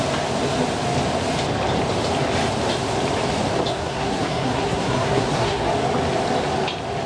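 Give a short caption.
Battered grouper pieces deep-frying in a wok of hot oil: a steady sizzle with scattered crackles over a constant kitchen hum.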